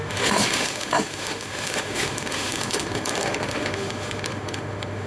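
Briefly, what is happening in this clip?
Packaging and a plastic extension cord being handled and unboxed: scattered clicks, taps and rustles.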